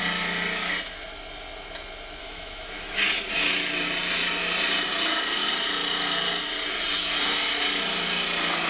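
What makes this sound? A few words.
wood lathe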